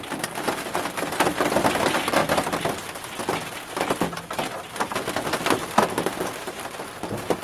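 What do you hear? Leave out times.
Rain pattering on a polycarbonate greenhouse roof, with scattered clicks and knocks as the plastic camera unit of a bird feeder is handled.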